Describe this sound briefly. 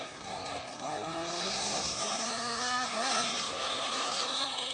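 Small two-stroke petrol engine of a 1/5-scale HPI Baja radio-controlled buggy, revving up and down as the car is driven. The pitch climbs and holds high.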